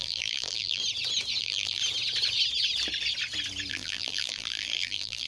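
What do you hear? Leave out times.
A flock of about forty 35-day-old kampung chicks (Indonesian native chickens) cheeping without pause, a dense high-pitched chorus of many overlapping calls.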